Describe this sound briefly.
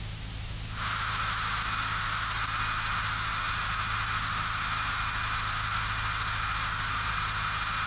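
Steady hiss and static on an aircraft's radio and intercom audio feed between transmissions, with a faint low hum underneath.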